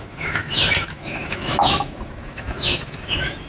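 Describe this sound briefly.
A bird calling faintly.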